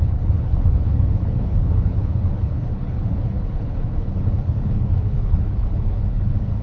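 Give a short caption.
Road and tyre noise heard inside the cabin of a moving Chrysler Pacifica minivan: a steady low rumble with small bumps.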